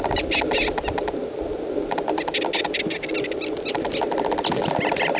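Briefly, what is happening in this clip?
Dry grass crackling and rustling in repeated bursts as a Gunnison's prairie dog bites and tears off mouthfuls of it for nesting material.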